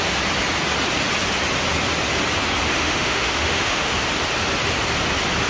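Steady rush of running water.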